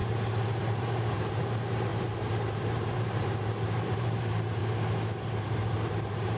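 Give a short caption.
Cessna 150's Continental O-200 four-cylinder engine and propeller droning steadily in flight, heard from inside the cockpit.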